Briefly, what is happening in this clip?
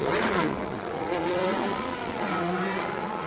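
Race car engine revving.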